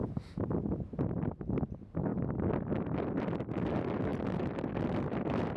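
Wind buffeting the camera microphone: a loud, uneven rushing that rises and falls in gusts.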